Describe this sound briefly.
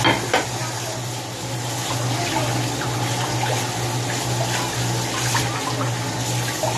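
Kitchen tap running steadily into a sink while dishes are washed and rinsed, with occasional sharp knocks and clinks of plates and plastic bowls. A steady low hum runs underneath.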